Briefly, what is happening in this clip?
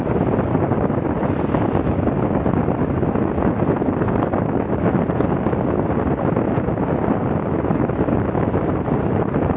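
Heavy wind buffeting the microphone, with water rushing and splashing along the hull of a Farrier F-82R trimaran sailing at around nine knots. A steady, dense roar with no let-up.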